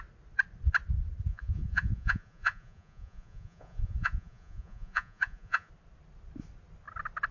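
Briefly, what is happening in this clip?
Turkey calling.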